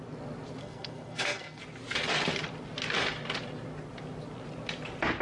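Paper flour bag and plastic-wrapped flour bag being handled and set down on an electric stovetop: rustling, with a sharp knock about a second in and another near the end.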